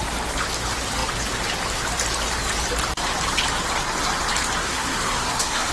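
A steady, even hiss of outdoor background noise, like trickling water, broken by two brief dropouts: one about three seconds in and one near the end, after which a low rumble comes up.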